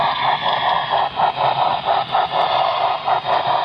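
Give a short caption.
Sound decoder of a Broadway Limited Imports Great Northern S-2 4-8-4 model steam locomotive playing rapid, steady exhaust chuffs, synchronized with the driving wheels, through its small onboard speaker as the model runs.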